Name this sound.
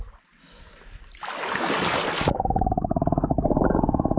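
underwater water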